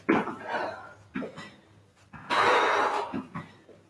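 A woman breathing hard from the exertion of a fast hopping exercise: a few short, quiet breaths, then one longer exhale about two and a half seconds in.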